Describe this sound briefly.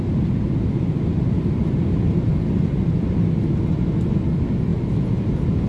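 Cabin noise of a Boeing airliner at cruise: a steady, low drone of engines and rushing air.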